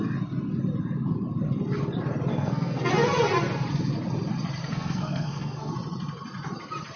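Street traffic running with a steady low rumble, and a vehicle horn honking once, for under a second, about three seconds in. The horn is the loudest sound.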